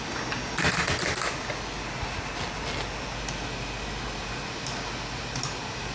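Computer keyboard typing, faint: a quick run of keystrokes about a second in, then a few single key presses spaced out through the rest.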